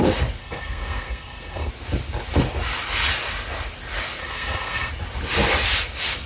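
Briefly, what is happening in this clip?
Household iron slid and pressed over parchment paper inside a wooden drawer, ironing glued wrapping paper down: faint rubbing and rustling with a few light knocks of the iron against the wood.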